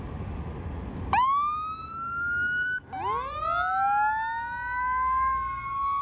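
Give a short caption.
Siren of a 2014 Pierce Impel fire engine responding to a call.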